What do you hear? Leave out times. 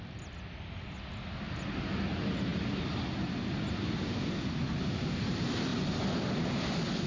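Jet engines of a Boeing 737-800 during its landing rollout.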